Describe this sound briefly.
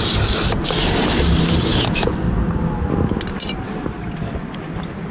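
Water spraying from a hose-fed brush nozzle while a softshell turtle's underside is scrubbed.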